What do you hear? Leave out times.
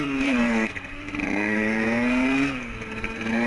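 Dirt bike engine under way, revving up and dropping back again and again, the pitch climbing with each pull of the throttle.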